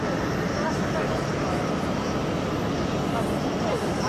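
Twin-engine regional jet's turbofan engines running at a steady level while the aircraft taxis and turns, heard as an even rumbling hiss.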